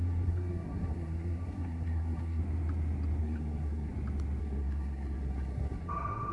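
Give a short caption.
Interior sound of a Maserati sedan being driven slowly: a low engine and road rumble that swells and eases.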